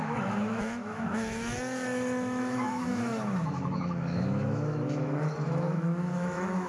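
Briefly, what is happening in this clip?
Drift cars' engines revving hard, their pitch rising and falling over and over as the drivers work the throttle through the slides, with tyres squealing on the pavement.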